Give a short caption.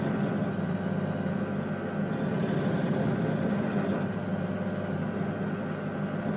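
Bench drill press running steadily as a 3 mm bit is fed down through a wooden lid to drill small holes, the motor hum swelling slightly several times as each hole is drilled.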